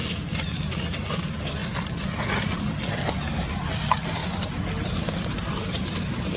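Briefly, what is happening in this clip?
Outdoor ambience: a steady low rumble with scattered crackling and rustling.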